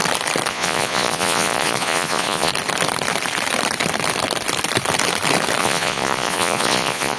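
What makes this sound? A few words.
rain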